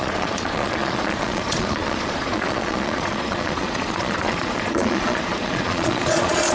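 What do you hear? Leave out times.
Water bubbling steadily in a pan of cut potatoes on the boil.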